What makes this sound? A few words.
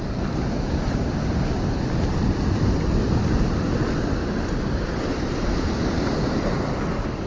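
ocean surf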